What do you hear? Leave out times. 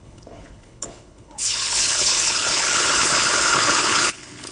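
Eggs frying in hot oil in a nonstick pan.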